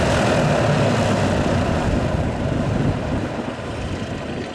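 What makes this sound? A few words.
aircraft engine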